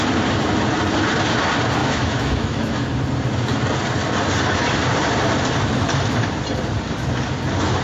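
Volvo EC290B LC tracked excavator's diesel engine running under load as it pulls down a wooden shed, with continuous loud cracking and clattering of breaking timber and falling debris.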